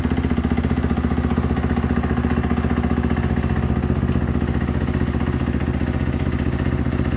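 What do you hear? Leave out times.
Motorcycle engine running steadily at idle for most of the time.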